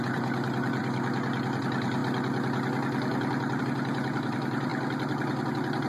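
Monster truck engine running steadily without revving as the truck rolls slowly, heard from the passenger seat of the cab.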